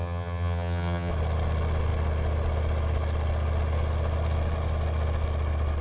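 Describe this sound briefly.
1996 Chevy K1500's 6.5-litre turbo-diesel V8 pulling steadily uphill through a straight-piped 4-inch exhaust, with a steady turbo whistle over the low engine note.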